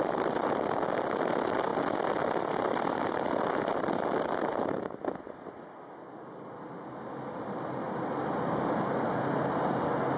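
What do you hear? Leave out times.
Steady road and wind noise of a car driving at speed, heard from inside the cabin.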